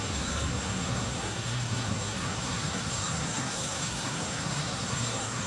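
Steady, loud aircraft engine noise: an unbroken roar, heaviest in the low end, with no starts or stops.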